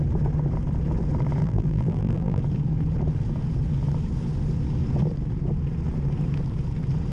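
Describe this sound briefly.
Mountain bike rolling fast down a loose gravel and snow dirt road: tyres crunching over stones with clattering from the bike, and steady wind on the microphone.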